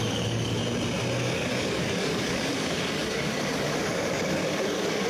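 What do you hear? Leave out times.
EP09 electric locomotive hauling a passenger train as it pulls away and passes close by. The locomotive's motor whine rises in pitch as it speeds up.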